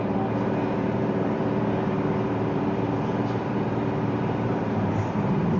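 Cataño ferry's engine running steadily underway, a constant low drone with several held hum tones, heard on board the moving boat.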